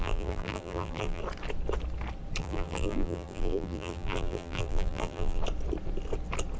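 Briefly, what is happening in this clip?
Close-miked chewing and biting of spicy tteokbokki, chewy rice cakes in thick red sauce, with wet mouth sounds and many small clicks, a few of them sharper and louder.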